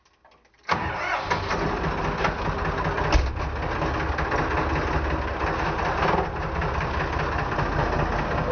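Tractor engine starting with a sudden onset about a second in after a few faint clicks, then running steadily, heard from the driver's seat in the cab. A single sharp knock stands out about three and a half seconds in.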